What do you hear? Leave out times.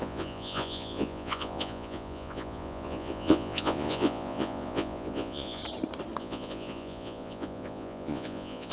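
Close-up eating of stirred yogurt with a crisp grain-and-nut topping: chewing with irregular small crunches and mouth clicks.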